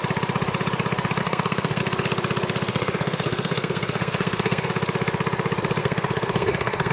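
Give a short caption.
Boat engine running steadily, an even, continuous sound that holds the same pitch throughout.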